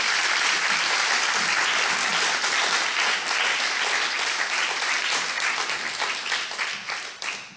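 An audience applauding, a dense patter of many hands that fades away in the last second or so.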